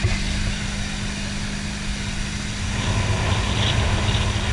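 Wind buffeting a camera microphone on a parasail high above the sea: an uneven low noise, with a steady low hum underneath.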